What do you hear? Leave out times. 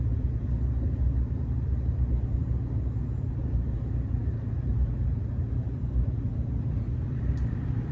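Steady low outdoor rumble with no distinct events.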